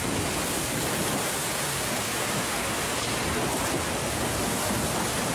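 Steady rushing noise of a log flume ride, water in the channel and air streaming past the boat.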